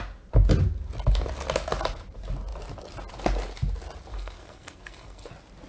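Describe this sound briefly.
Plastic shrink wrap being torn off a cardboard card box and crinkled by gloved hands.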